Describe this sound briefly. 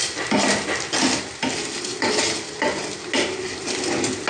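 A wooden spoon stirring raw rice grains and chunks of cooked beef around a metal cooking pot: grains scraping and rustling, with irregular knocks of the spoon against the pot.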